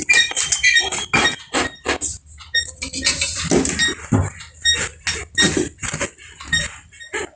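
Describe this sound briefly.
Writing strokes on a sheet of paper lying on a tabletop: irregular scratching and tapping.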